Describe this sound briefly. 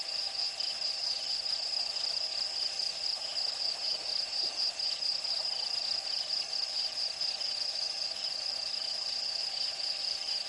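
Night insect chorus: a steady, high-pitched, rapidly pulsing trill that holds unchanged throughout.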